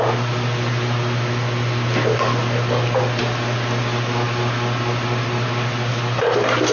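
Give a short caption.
A steady low hum with a few short knocks and clatters.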